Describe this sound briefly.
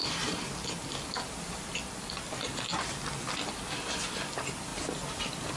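Close-miked chewing of a mouthful of toasted Subway sandwich with the mouth closed: soft, irregular crunches and small wet clicks, a little busier early in the chew.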